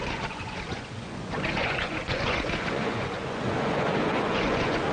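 Sea surf and splashing water: an uneven rush of waves that grows louder after about a second and a half.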